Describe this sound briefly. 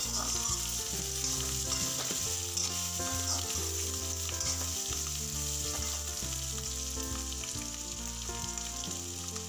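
Potato pieces sizzling as they fry in hot oil in a kadhai, while a slotted steel spoon stirs and scrapes them around the pan.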